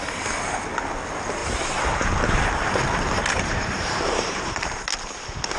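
Hockey skates gliding and scraping on ice, with wind rushing over a helmet-mounted microphone. A few sharp clacks of sticks and puck cut through, the loudest about five seconds in.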